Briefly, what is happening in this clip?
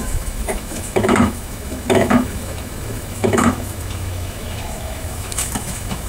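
Silicone spatula stirring milk in a stainless steel pot, with a few soft irregular knocks and scrapes against the pot's side and bottom.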